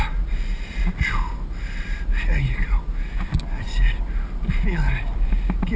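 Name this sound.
breathing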